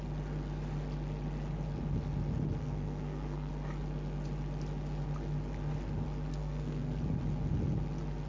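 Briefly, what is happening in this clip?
Wet squishing of hands rubbing thick masala marinade into a whole raw chicken, in a few short spells, over a steady low hum.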